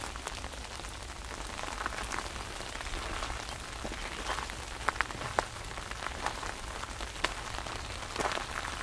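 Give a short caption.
Rain falling on an umbrella held overhead: a dense, irregular scatter of sharp drop ticks over a steady hiss of rain.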